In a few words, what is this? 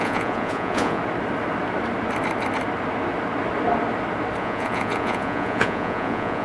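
laptop palm rest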